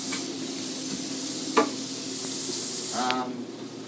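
Food sizzling in a hot frying pan, a steady hiss, with a sharp knock about two seconds in.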